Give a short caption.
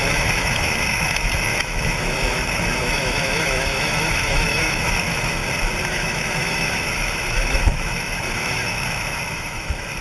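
KTM 200 SX two-stroke dirt bike engine running hard at speed, heard through wind rumble on a helmet-mounted camera.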